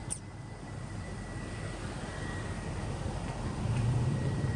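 A motor vehicle's engine running, growing steadily louder and strongest near the end. A thin steady high tone runs underneath, and there is one short click about a third of a second in.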